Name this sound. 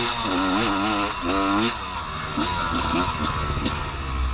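dirt bike engine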